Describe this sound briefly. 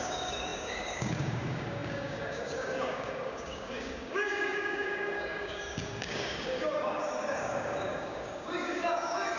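A futsal ball being kicked and bouncing on the wooden hall floor, with shouting voices on and around the court, all echoing in a large sports hall.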